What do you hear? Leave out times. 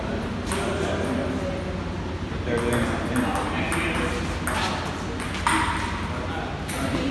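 Table tennis ball clicking off paddles and the table during play, with people talking in the background.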